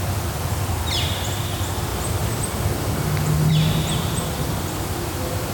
Soundscapes > Nature
Various Birds - Includes Northern Flicker, Red-bellied Woodpecker, and Distant Mourning Dove
An LG Stylus 2022 was used to records three different birds, as shown in the title. The red-bellied woodpecker starts at 0:07.
bird, birds, birdsong, dove, flicker, mourning, nature, woodpecker